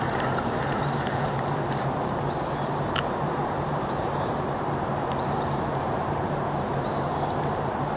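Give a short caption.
Insects calling in the fall evening.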